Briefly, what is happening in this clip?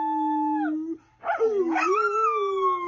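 A man and a dog howling together in long, drawn-out howls.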